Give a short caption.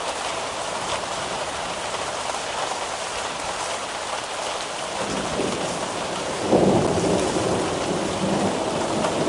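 Steady rain falling, with two low rolls of thunder.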